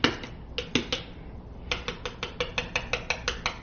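A utensil clicking against a bowl while mashing butter and garlic together: a few clicks near the start, then a quick steady run of about six a second from about two seconds in.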